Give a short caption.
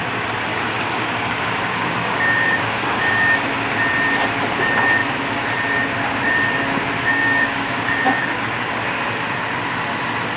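Komatsu PC160 hydraulic excavator's diesel engine running steadily under load as the machine tracks and levers itself up ramps onto a lowbed trailer.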